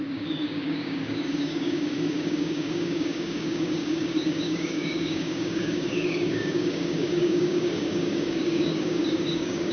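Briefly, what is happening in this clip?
Waterfall rushing.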